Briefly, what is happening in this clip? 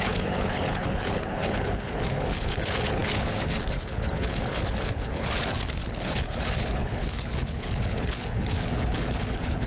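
Steady wind buffeting the microphone over vehicle and road noise.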